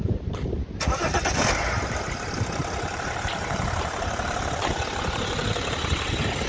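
BMW X5 engine starting about a second in, then running steadily at idle.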